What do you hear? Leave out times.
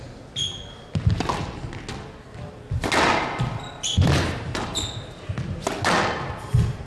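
Squash rally.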